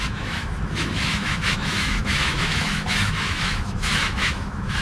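Cloth rag wiping back and forth around the oil drain plug of a snow blower engine, a rhythmic rubbing of about three strokes a second, as spilled oil is cleaned up after the drain plug has gone back in.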